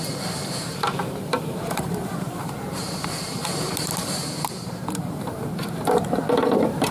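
Scattered light clicks and rustles of wire ends being handled at a solar panel's screw-terminal junction box, over a faint steady hum. Near the end comes a brief, louder voice-like sound.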